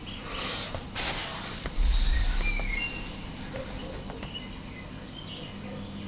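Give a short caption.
Small songbirds chirping and twittering over and over, with a faint steady hum beneath. Two brief rustles of handled sketchbook paper.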